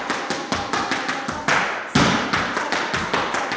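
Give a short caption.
Irish dance hard shoes beating out treble steps.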